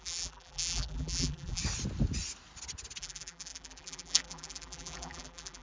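Aerosol spray-paint can spraying in short repeated bursts, which come much faster and closer together after about two and a half seconds in. A low rumble runs under it from about a half to two seconds in.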